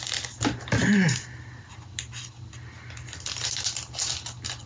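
Plastic snack wrapper of a single rice-cracker packet crinkling and tearing as it is opened by hand, a run of small rustles and clicks that thickens near the end. A short hum from a voice about a second in.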